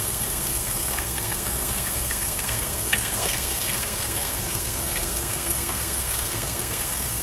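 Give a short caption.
Hot oil sizzling steadily in a deep pot as french fries deep-fry, with a few sharp clicks of a metal utensil against the pot.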